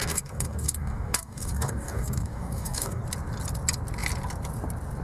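Hand ratchet turning a bolt loose, its pawl giving scattered light metallic clicks, over a low steady rumble.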